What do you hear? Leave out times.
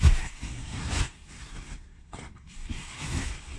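Bubble-wrap and plastic packaging rustling and crinkling in irregular bursts as a parcel is unwrapped by hand, with a few soft knocks.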